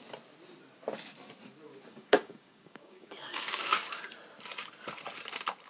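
Close handling noises: a sharp click a little under two and a half seconds in, then bursts of rustling and scraping with small clicks.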